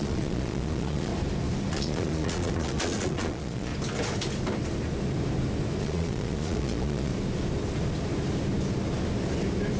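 A boat engine running steadily at idle, with a few brief sharp noises between about two and a half and four and a half seconds in.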